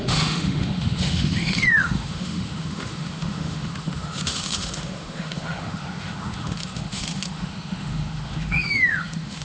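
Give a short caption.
Roosters crowing and chickens calling.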